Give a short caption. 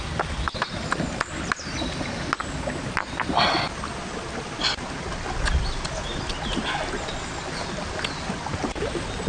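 Stone pestle pounding chilies and garlic in a stone mortar.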